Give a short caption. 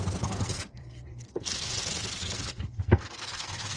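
Hand sanding of old wooden moulding with a small piece of sandpaper.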